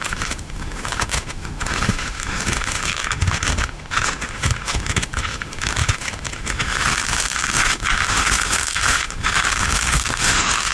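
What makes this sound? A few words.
artificial plant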